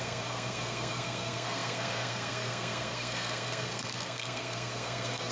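Steady low machine hum with a faint steady high whine: the background noise of a commercial kitchen. In the second half come a few light crinkles of the plastic piping bag being handled.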